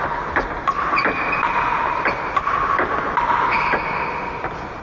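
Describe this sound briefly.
Table tennis rally.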